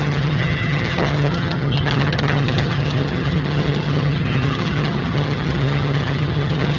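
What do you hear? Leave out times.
A car driving on a rain-wet road in the rain, heard from inside the cabin: a steady hiss of rain and tyres over a low rumble.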